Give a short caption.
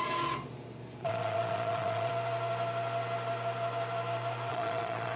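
A bandsaw cutting through a 6061 aluminium round bar.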